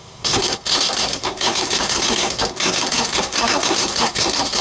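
Typing on a typewriter: a fast, even run of key strikes that starts about half a second in.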